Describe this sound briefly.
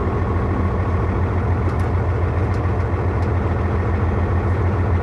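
A heavy truck's engine running steadily at low speed, heard from inside the cab, with a strong low hum.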